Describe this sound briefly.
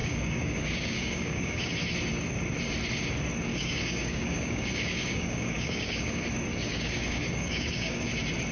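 Night insect chorus of crickets and other insects.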